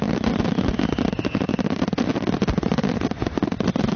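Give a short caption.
Fireworks display at full intensity: aerial shells bursting in rapid, overlapping succession, a continuous barrage of bangs and crackle.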